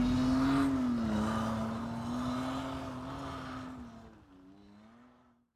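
Off-road truck's engine running as it pulls away, its pitch wavering slightly. The sound fades out steadily and ends about five and a half seconds in.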